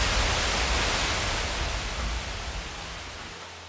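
A steady rushing noise with no tone or rhythm in it, fading out gradually across the few seconds.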